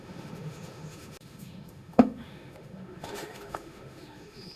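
Snakehead fish being rubbed with spice powder by hand in a stainless steel bowl: one sharp metallic knock against the bowl a little past two seconds in, then a few soft clicks and rustles of handling.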